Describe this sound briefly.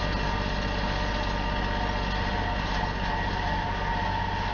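Kubota L3901's three-cylinder diesel engine running steadily under load, pulling a disc harrow and drag chain harrow.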